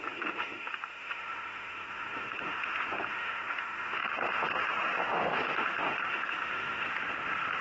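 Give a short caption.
Mountain bike rolling fast down a gravel forest singletrack: steady tyre noise on the loose surface, with many small clicks and rattles from the bike over bumps.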